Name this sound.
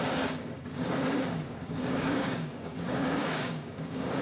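car engine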